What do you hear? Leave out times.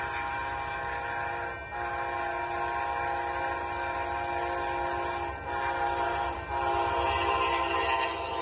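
Amtrak passenger train's locomotive air horn, blown for a grade crossing in long blasts with short breaks between them.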